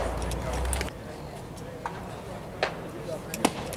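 A single sharp crack of a baseball struck or caught at home plate as the batter swings at a pitch, followed by scattered voices and a couple of short, fainter clicks.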